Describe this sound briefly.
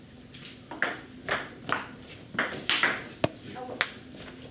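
Table tennis rally.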